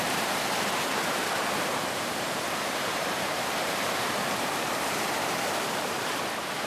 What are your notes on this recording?
It was a fairly windy afternoon. This recording was made with Sony PCM-D100 handheld placed on a Rycote suspension. On top of a standard Sony windshield, I have placed Rycote BBG Windjammer.